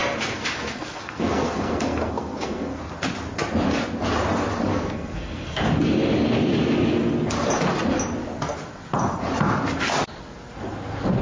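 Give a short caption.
A horse working its stall door open: repeated rattles, knocks and bangs of the door against its frame.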